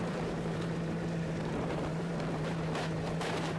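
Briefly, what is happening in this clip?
Snowmobile engine running steadily as it tows a sled.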